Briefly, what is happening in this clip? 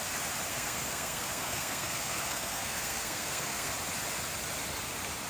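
Steady rushing noise with no pitch, even across the range.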